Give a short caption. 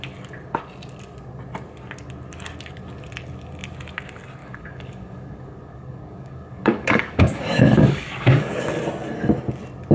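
Kitchen handling noise.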